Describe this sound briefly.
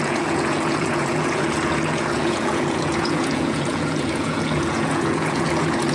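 Chicken wings simmering in sauce in a non-stick pan: steady bubbling and sizzling, over a low steady hum.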